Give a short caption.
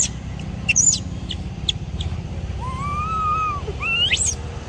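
Young long-tailed macaques squeaking: about a dozen short, high-pitched calls that sweep quickly upward, spread out.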